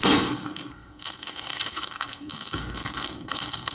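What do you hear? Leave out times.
Crinkling and tearing of a lollipop's shiny wrapper as it is twisted and peeled off by hand, in irregular crackly bursts.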